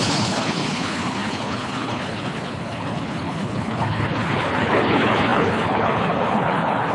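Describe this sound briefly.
Boeing B-52 Stratofortress jet engines running at high power as the bomber passes and moves away down the runway.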